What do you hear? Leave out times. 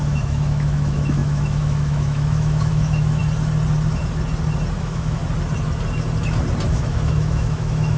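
1975 DJ5-D Postal Jeep's engine and drivetrain running on the move, heard from inside the cab as a steady low drone.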